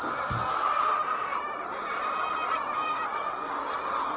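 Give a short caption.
A flock of white layer hens clucking and calling continuously, many birds at once.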